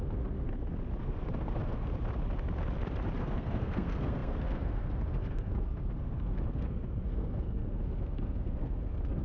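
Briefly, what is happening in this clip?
Steady, heavy wind buffeting on the microphone of a motorcycle being ridden at highway speed, with most of the noise at the low end.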